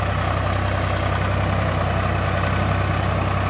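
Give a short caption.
A large tractor's engine running steadily, a low even hum with a pulsing undertone.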